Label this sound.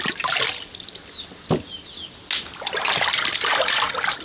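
water splashing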